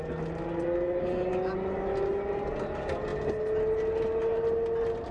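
Translohr rubber-tyred tram's electric traction drive whining, rising steadily in pitch as the tram picks up speed, over a steady rumble of the ride. The whine stops about five seconds in.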